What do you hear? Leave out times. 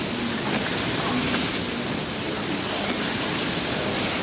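A steady, even hiss of recording noise that starts abruptly as the speech stops, with a faint low murmur beneath it.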